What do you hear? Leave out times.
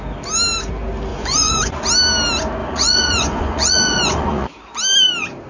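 Kitten meowing over and over.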